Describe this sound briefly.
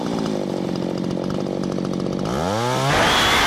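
Ported Solo 670 two-stroke chainsaw with a twin-port muffler running unloaded: idling.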